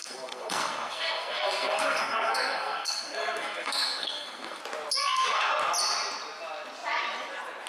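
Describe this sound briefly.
Indoor volleyball rally in a large, echoing gym: several sharp slaps of the ball being hit, sneakers squeaking briefly on the hardwood floor, and players calling out.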